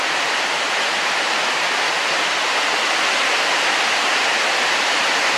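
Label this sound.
noise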